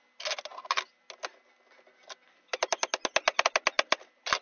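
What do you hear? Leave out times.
Clicking and rattling of metal parts and hand tools while an electric planer is reassembled by hand, with several runs of rapid, evenly spaced clicks.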